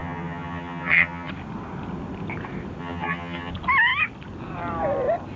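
Miniature pinscher whining: a short warbling whine about three and a half seconds in, then a longer whine that falls in pitch, over a steady low rush.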